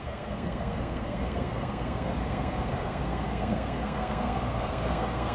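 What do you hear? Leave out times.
Truck-mounted road sweeper on a Ford Cargo chassis running as it sweeps: its engine, sweeping brushes and suction machinery make a steady drone and hiss, with a steady whine on top. It gets louder as the sweeper comes closer.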